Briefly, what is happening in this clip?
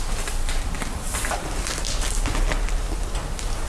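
Scattered soft rustles and light steps of a young calf's hooves on a straw-bedded barn floor, over a low steady rumble.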